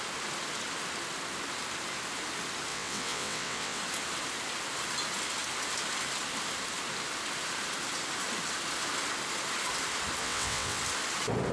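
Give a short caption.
Steady heavy rain downpour.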